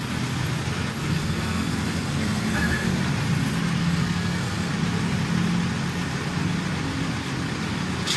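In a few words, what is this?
truck engine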